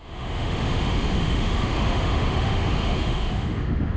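Wind buffeting the microphone of a camera carried by a road cyclist riding at speed: a steady, dense rush with a strong deep rumble, fading in over the first half second.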